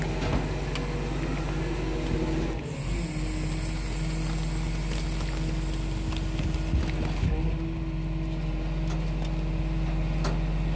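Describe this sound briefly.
Garbage truck's hydraulic compactor crushing bagged diapers.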